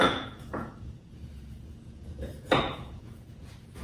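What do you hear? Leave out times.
Wooden trim pieces being handled and fitted onto a wood panel: a string of about a dozen irregular knocks and scuffs.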